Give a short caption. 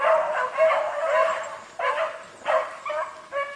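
A pack of beagles baying as they run a rabbit, many hounds' voices overlapping.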